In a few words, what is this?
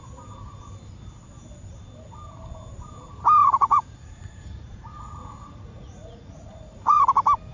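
zebra dove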